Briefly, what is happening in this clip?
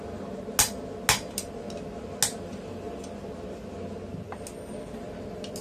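Scattered sharp, ringing clinks of a hammer and steel tools striking hot steel on a steel swage block and anvil during hand forging, about a dozen irregular blows in small groups, over a steady background noise.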